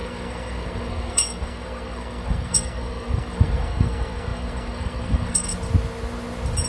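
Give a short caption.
Small metal bird-toy bell hanging from a chain, struck by an eclectus parrot's beak: four short, bright rings in two pairs. A steady fan hum runs underneath.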